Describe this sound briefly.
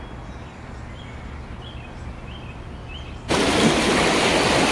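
Birds chirping over a quiet outdoor background.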